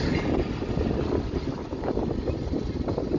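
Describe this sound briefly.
A Class 158 diesel multiple unit passes over the level crossing and pulls away: diesel engine noise and wheels on the rails.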